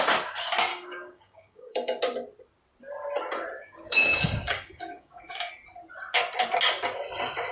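Metal clicks, clinks and rattles from handling a bench drill press's chuck and steel table, in four irregular bursts. The loudest, about halfway through, is a sharp metallic clink that rings briefly.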